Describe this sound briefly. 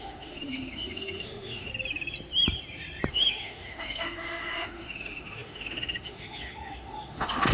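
Several small birds chirping and twittering in quick, repeated short calls.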